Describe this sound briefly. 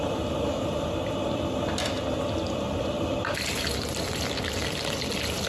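Breaded chicken drumsticks deep-frying in oil in a wok at medium heat, the oil sizzling and bubbling steadily.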